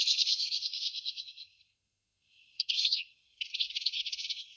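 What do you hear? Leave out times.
European goldfinch singing.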